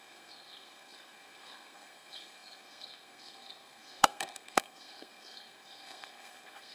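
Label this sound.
bird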